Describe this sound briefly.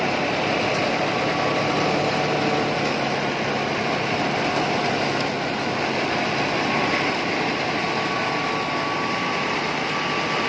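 Tractor-driven threshing machine running steadily under load as sheaves are fed in: the thresher's drum and blower churning with the New Holland 640 diesel tractor's engine running underneath.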